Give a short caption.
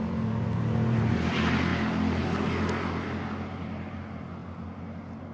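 Motor vehicle engines passing close by.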